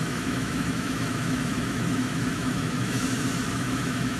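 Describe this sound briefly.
Kitchen range hood exhaust fan running with a steady hum, over mackerel frying in a covered wok.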